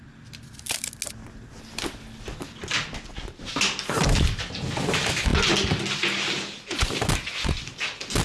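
Fight-scene hits and body impacts with scuffling: a run of thuds, the heaviest about four and a half and nearly five and a half seconds in, with more sharp hits near the end.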